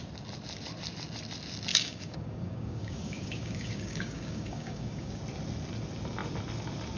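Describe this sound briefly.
Colourful sugar sprinkles shaken from a tube onto chocolate-topped ice candies.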